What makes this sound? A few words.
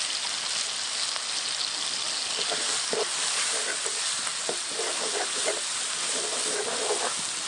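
frying oil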